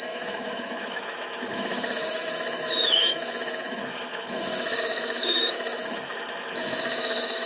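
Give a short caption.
Benchtop mini lathe: a couple of clicks.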